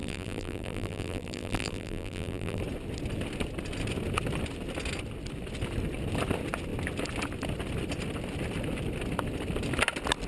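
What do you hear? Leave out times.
Downhill mountain bike rattling and clattering over loose rocks, with wind rushing over the helmet camera's microphone.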